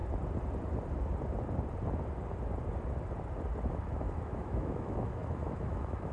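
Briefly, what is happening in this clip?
Distant Boeing 777-200ER's jet engines rumbling steadily as it rolls out on the runway after landing, with wind buffeting the microphone.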